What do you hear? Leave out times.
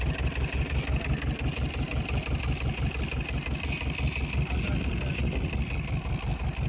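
A fishing boat's engine running steadily, with a fast, even pulsing beat and a steady higher whine above it.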